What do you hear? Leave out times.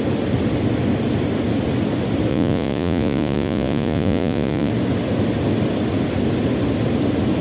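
Steady rush of a small waterfall spilling into a creek pool: an even noise that does not change or break.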